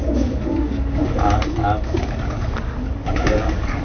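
Domestic pigeons cooing softly over a steady low background rumble.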